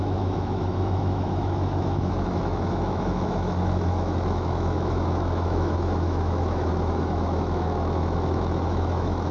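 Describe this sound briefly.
Belarus 510 tractor's diesel engine running steadily under load as it drives a thresher, with the thresher adding a dense rushing noise over the low engine hum.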